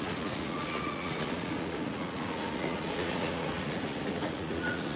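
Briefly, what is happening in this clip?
Empty covered grain hopper cars of a freight train rolling over a grade crossing: a steady rumble and clickety-clack of steel wheels over the rail joints.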